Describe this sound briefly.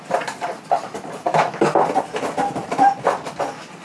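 Irregular small knocks, clicks and scrapes from hand work on a window frame.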